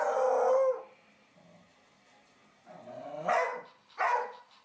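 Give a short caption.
Dog barking.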